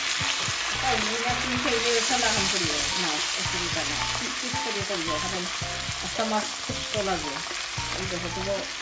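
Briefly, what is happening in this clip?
Fish frying in butter on a hot tawa griddle: a steady sizzle.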